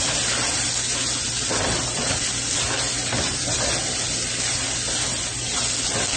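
Creamy chicken pot pie filling sizzling steadily in a pan on low heat while a spatula stirs it, with a few faint scrapes against the pan.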